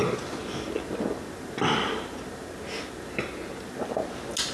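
A man breathing quietly, with a sniff or short exhale about two seconds in and a few faint clicks near the end.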